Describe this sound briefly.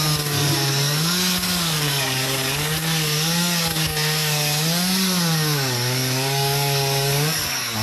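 Stihl two-stroke chainsaw carving into a wooden stump.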